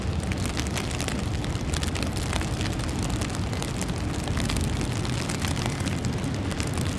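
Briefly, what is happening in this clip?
Steady outdoor city ambience in falling snow: a constant low rumble with a fine crackling noise over it.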